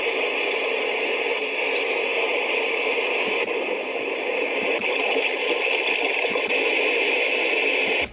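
Sharp projection alarm clock playing its white noise sleep sound through its small built-in speaker: a steady hiss that cuts off suddenly near the end.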